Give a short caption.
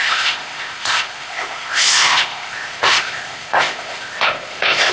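Hands pressing and slapping a large crumbly mass of butter-and-flour dough on a floured table.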